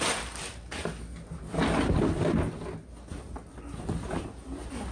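Plastic packaging crinkling, then a louder run of knocks and scraping against a cardboard box about two seconds in as a car seat is lifted out of it.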